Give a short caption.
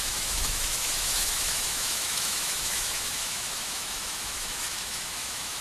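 Wind blowing through a field of dry, dead corn stalks, the papery leaves rustling in a steady hiss. The hiss swells and eases in several gusts.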